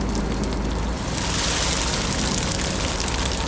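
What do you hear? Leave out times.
Fishing trawler's engine running steadily with a loud low drone.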